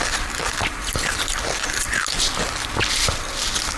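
Close-up crunching of powdered matcha ice being bitten and chewed, in a run of sharp, irregular crunches about two or three a second.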